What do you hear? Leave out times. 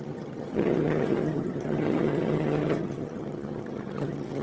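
Wind and waves around a drifting fishing boat over a steady engine hum.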